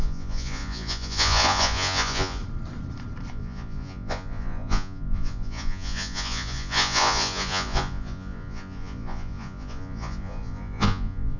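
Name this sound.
card pack wrapper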